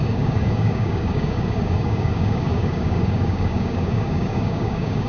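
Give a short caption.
Steady low vehicle rumble heard from inside a car's cabin while it sits in slow traffic, with no distinct knocks or horns.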